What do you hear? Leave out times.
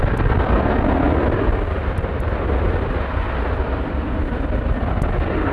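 Jet engine noise from a Boeing 737-800 on the runway.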